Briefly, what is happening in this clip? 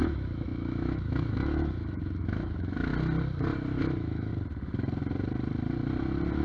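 Honda Tornado trail bike's single-cylinder four-stroke engine running under load, its revs rising and falling as the rider works the throttle. Frequent clatter and knocks as the bike rides over rough, rocky ground.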